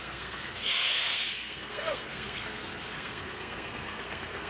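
A loud hiss about a second in, lasting under a second, over steady background noise, with a faint short rising chirp just after two seconds.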